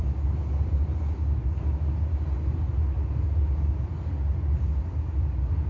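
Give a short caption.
MTR M-Train electric multiple unit heard from inside a passenger car running at speed: a steady low rumble of wheels on track and running gear.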